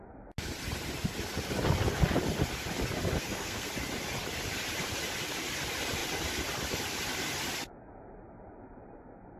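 A violent rainstorm: heavy rain and strong wind make a steady rushing noise, with gusts buffeting the microphone in the first few seconds. About half a second in, the rush turns suddenly louder and brighter, and it drops back to a duller, quieter rush a couple of seconds before the end.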